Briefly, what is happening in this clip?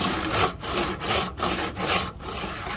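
Hand saw cutting down into a block of ebony held in a vise, in quick, regular back-and-forth strokes with a few short pauses.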